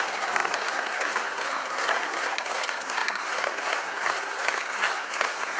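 Large audience applauding, dense and steady clapping without a break.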